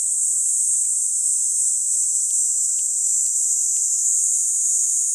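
Steady, high-pitched chorus of summer insects, crickets or katydids, starting abruptly a moment in, with a few faint short ticks beneath it.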